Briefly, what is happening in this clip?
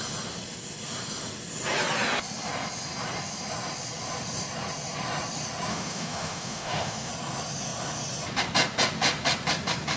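Scattered clicks and metal knocks.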